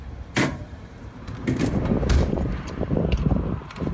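Wind rumbling on the microphone. A sharp knock comes about half a second in and a heavier thump a little past two seconds.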